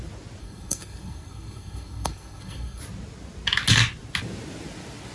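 Small hard-plastic toy pieces clicking as a miniature bottle is set into a little plastic toy basket: a few light taps, then a louder clatter about three and a half seconds in.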